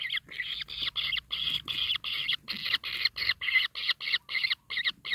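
Kingfisher nestlings giving a rapid string of harsh, rasping begging calls in the nest burrow, about four a second without a break.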